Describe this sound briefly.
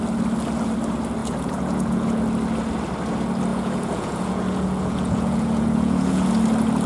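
Steady low engine drone, its pitch wavering slightly, over the wash of sea waves and some wind on the microphone.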